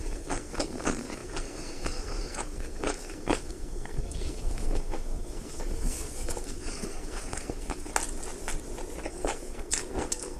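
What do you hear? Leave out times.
A person chewing a mouthful of Korean home food close to the microphone: a continuous, irregular run of small wet clicks and chews.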